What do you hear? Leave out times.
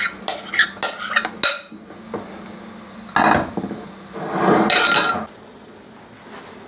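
Metal spoon clinking and scraping against a glass bowl in a quick, uneven run of taps, as thick sour-cream batter is scraped out over syrniki in a glass baking dish.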